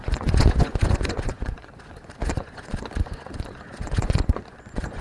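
A camera mount jolting as it moves over grass: an irregular run of sharp knocks and rattles over a low rumble, heaviest about half a second in.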